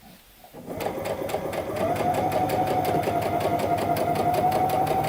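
Baby Lock sewing machine starting up about half a second in, speeding up over the next second and then running steadily at speed with a rapid ticking of the needle, stitching fabric through a bias binder foot on a straight stitch.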